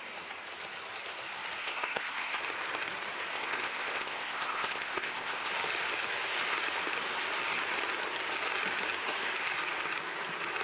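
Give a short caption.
Bachmann OO gauge Class 90 model locomotive and its train running along the layout track.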